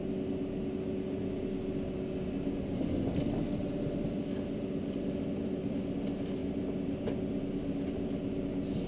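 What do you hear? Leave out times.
Caterpillar 320D excavator's diesel engine running steadily under load, heard from inside the cab while the hydraulics work the boom and bucket.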